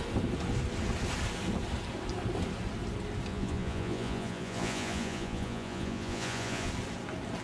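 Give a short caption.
Boat engine running steadily over rushing water, with gusts of wind buffeting the microphone.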